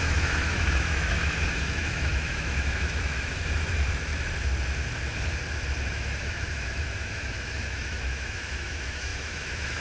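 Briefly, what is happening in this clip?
Yamaha Fazer 250 single-cylinder motorcycle cruising on a wet road: a steady, muffled rumble of engine, wind and tyre hiss, heard through the camera's waterproof housing.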